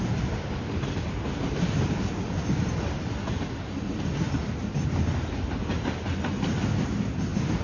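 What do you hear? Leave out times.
Freight train of autorack cars rolling past: a steady rumble of steel wheels on rail, with frequent clicking as the wheels cross the junction switch and rail joints.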